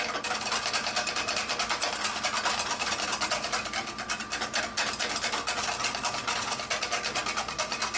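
Wire whisk beating egg yolks in a stainless steel bowl set over a saucepan on the heat, the wires clicking against the metal in a fast, steady rhythm of several strokes a second. The yolks are being gently cooked as the base of a hollandaise sauce.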